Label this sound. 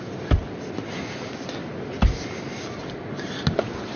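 pickaxe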